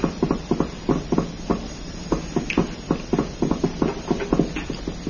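Hot frying oil in a pan crackling and spitting: small, irregular pops, several a second, over a faint steady hiss.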